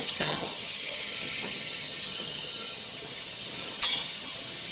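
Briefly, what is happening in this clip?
Hammer blows driving a steamed wooden ship's plank down onto the hull, about half a dozen sharp strikes at irregular intervals.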